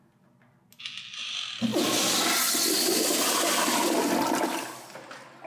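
Commercial toilet flushing through its exposed chrome flushometer valve. The water rush starts sharply about a second in, runs loud for a few seconds, then tapers off near the end.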